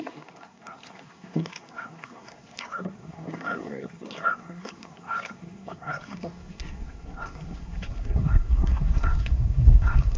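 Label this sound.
squirrel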